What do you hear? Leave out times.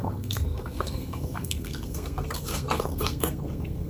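Close-miked chewing and wet mouth sounds of someone eating mutton curry with rice by hand, a steady run of many short, sticky clicks.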